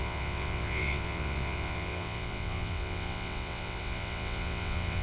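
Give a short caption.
Single-engine propeller plane's engine and propeller drone, heard from inside the closed cockpit over steady air hiss.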